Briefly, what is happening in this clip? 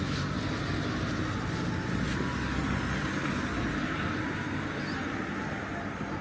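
A motor vehicle's engine passing on the road.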